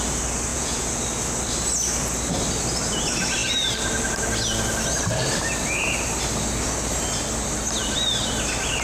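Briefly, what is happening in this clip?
Outdoor ambience.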